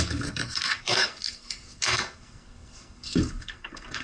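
Banana-plug patch leads being pushed into and handled at the jacks of a push-button control station: a run of irregular clicks and knocks, the sharpest about one and two seconds in.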